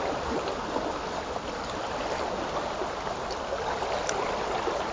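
Shallow stream running steadily, a faint even rush of water, with a single light click about four seconds in.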